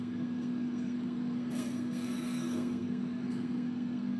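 A steady machine hum with one constant low pitch, unchanging throughout.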